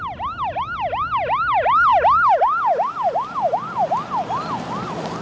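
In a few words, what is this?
siren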